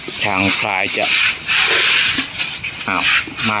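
A brief rustling hiss from Asian elephants, a mother and calf, at a pile of fresh-cut grass, coming between two short remarks by a man.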